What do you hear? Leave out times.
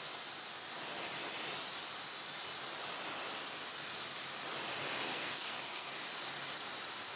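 Oxy-fuel heating torch burning with a loud, steady hiss while it heats a spot on a steel bar.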